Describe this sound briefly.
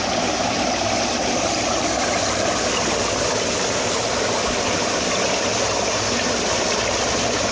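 Steady rush of a rocky mountain stream flowing, an even wash of water noise with no breaks.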